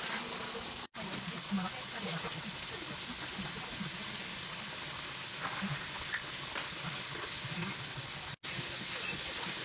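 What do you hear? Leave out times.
Floured pork chops frying in hot oil in a skillet.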